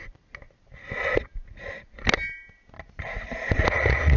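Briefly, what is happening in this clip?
Handling noise on a handheld camera's microphone as a baby grabs at it: irregular knocks, clicks and rubbing.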